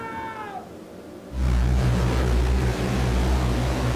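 A cat's drawn-out, wavering yowl that dies away about a second in. About one and a half seconds in, a loud low steady rumble with a hum starts suddenly and carries on.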